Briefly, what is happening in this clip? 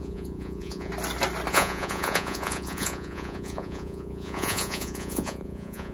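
Water sloshing and dripping in a plastic bucket as a bathing sponge is dipped and wrung out, with scattered sharp knocks and splashes over a steady low hum.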